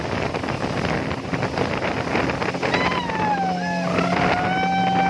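Motorboat running at speed: a steady engine hum under rushing wind and water spray off the hull. About halfway through, a long high tone glides down and back up for a couple of seconds.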